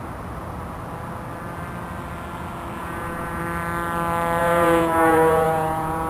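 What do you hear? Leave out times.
Radio-controlled model aircraft flying a low pass.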